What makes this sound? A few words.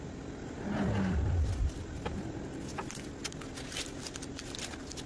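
stencil peeling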